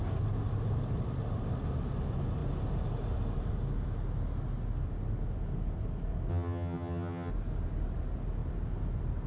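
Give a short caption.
A vehicle engine idling steadily close by as the vehicle creeps forward in a drive-thru line.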